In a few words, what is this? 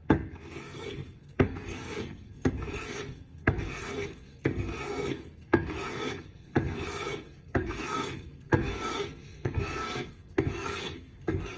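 hand plane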